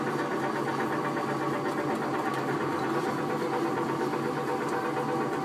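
Amusement-ride kiddie tractor's motor running steadily with an even hum as the tractor drives along.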